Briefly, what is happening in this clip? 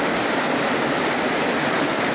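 Shallow, fast river rushing over rocks: a steady wash of water noise with no breaks.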